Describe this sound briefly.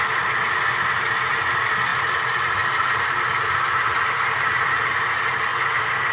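Steady rolling noise of a long train of HO-scale model coal hopper cars running slowly over the layout track, with faint rapid clicking from the wheels. It grows slightly louder over the stretch.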